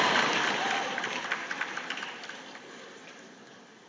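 Audience applauding, loudest at the start and fading away over the next few seconds.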